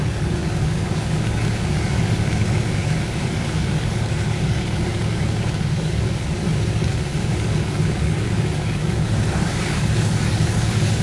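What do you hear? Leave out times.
Spice paste and potatoes frying in a karahi over a turned-up gas flame while being stirred, a steady low hum under a faint sizzle.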